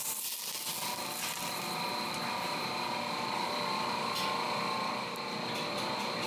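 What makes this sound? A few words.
sizzling oil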